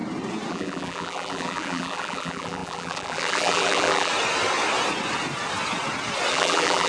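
Small surf breaking and washing up the beach, swelling twice, about halfway through and near the end, with wind buffeting the microphone.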